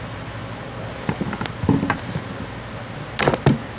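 Small plastic toy figures being handled and set down in a pile: a few light taps and clicks, then two sharp plastic clacks about a third of a second apart near the end.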